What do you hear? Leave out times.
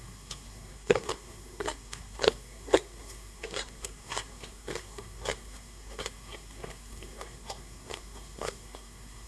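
A person chewing and crunching mouthfuls of rice and braised pork belly close to the microphone, with many sharp crunches and mouth clicks.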